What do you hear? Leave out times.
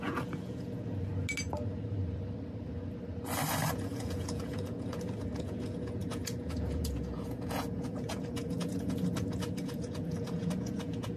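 Wooden chopsticks and a wooden spoon mixing saucy stir-fried squid and somen noodles in a ceramic bowl.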